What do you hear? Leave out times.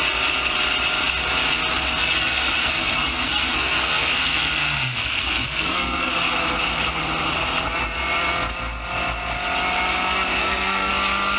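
Spec Racer Ford GEN3 race car's engine at speed, heard onboard with constant wind rush. The engine note climbs slowly.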